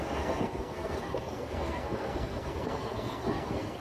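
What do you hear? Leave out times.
Inside a MEMU electric multiple-unit train coach on the move: a steady rumble and rattle of the running train, with a few sharp knocks from the wheels and running gear.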